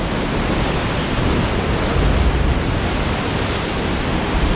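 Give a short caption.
Sea waves washing into a rocky natural pool in a sea cave: a loud, continuous rushing that swells and ebbs, with low rumbling wind on the microphone.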